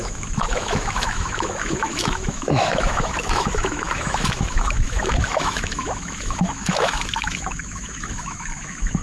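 Kayak paddle strokes: the double-bladed paddle dipping and pulling through river water on alternate sides, with irregular splashes and drips.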